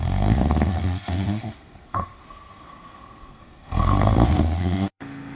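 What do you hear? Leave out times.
Snoring.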